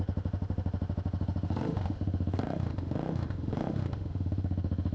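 Hawk 250's 230cc single-cylinder four-stroke engine idling through a JFG bolt-on aftermarket exhaust, blipped four times in quick succession about two seconds in, then settling back to idle.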